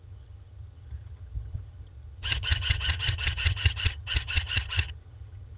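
Airsoft electric gun firing on full auto: two bursts of rapid, evenly spaced shots with the gearbox whine under them. The first burst starts about two seconds in, and the second follows after a brief break.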